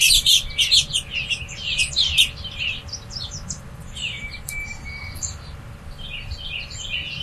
Mid Atlantic US Spring Birds
Variety of East Coast US birds recorded in Spring. Birds at various distances from the mic and a variety of species.
Birds, Birdsong, Environment, Morning, nature